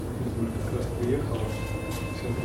11am an 11pm: same place (at svetlana's favourite Tatar hotel), glued together. All plants, animals, weather, honking cars, hotel-guests and radio-programs communicate with one-another. Does the zoom recorder reveal that?
17 July 2015, 11:00